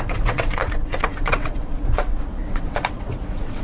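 Typing on a computer keyboard: irregular key clicks in quick runs, thinning out in the second half.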